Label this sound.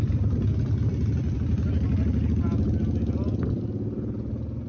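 motorcycle engine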